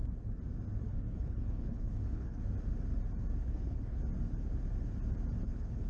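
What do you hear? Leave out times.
A bass boat running on the river: its outboard motor drones steadily under a rush of wind and water noise on the boat-mounted microphone.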